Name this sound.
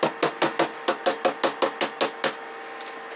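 tapping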